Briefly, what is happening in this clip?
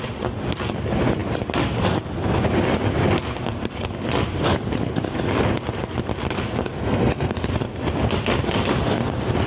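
Aerial firework shells bursting in a dense barrage: many sharp bangs in quick succession over a continuous rumble, with no let-up.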